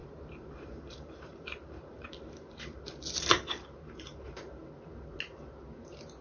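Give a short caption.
Knife and fork cutting through a crispy fried breaded egg cutlet, the crust crackling, with several sharp clinks of metal cutlery on a ceramic plate.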